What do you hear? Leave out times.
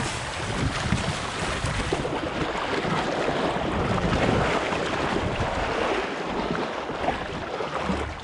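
Water splashing and sloshing as a person clambers through a pond over floating inner tubes, with wind buffeting the microphone.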